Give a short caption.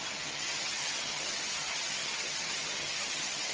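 Waterfall filmed up close: a steady, even rush of falling water, brightest in the high range and with no change in level.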